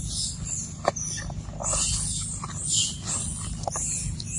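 Small sounds from a monkey: a few sharp little clicks and short high hissy noises over a steady low hum.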